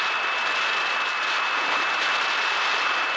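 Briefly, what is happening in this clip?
Bixler RC foam plane's electric motor and pusher propeller running at steady cruise, a constant high whine over a rushing hiss of air past the onboard camera.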